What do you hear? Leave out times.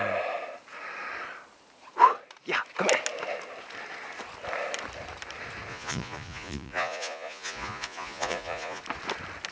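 A mountain bike rolling and rattling over a rough, muddy trail and wooden log steps, with a steady run of small clicks and knocks.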